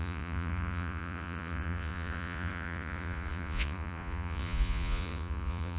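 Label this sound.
background noise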